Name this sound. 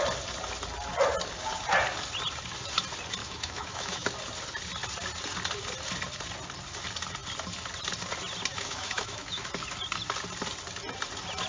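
poultry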